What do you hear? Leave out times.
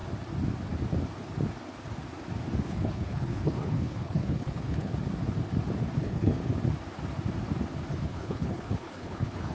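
Continuous low rumbling noise with an uneven, gusty flutter, like moving air buffeting the microphone.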